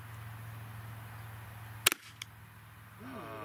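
A 12-gauge shotgun fires a single low-velocity shot, a reduced load sending a nylon-and-copper Grimburg HP68 less-lethal projectile, about one and a half seconds in. A fainter crack follows a moment later.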